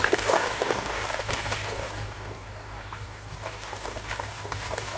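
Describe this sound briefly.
A dog splashing through shallow river water. Heavy splashing as it plunges in, quieter lapping as it swims.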